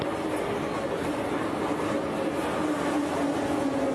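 Metro train running in a station: a steady loud rumble with a faint motor whine that slowly falls in pitch.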